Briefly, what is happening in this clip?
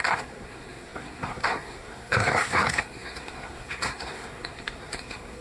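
Handling noise from unpacking a toy monster truck: scattered clicks, rustles and scrapes of its packaging.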